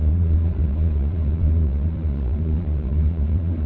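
A steady low rumble of background noise, with no distinct events.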